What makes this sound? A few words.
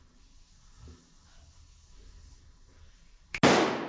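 toothbrush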